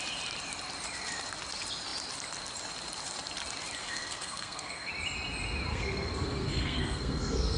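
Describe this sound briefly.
Tropical rainforest ambience: a steady high-pitched insect drone.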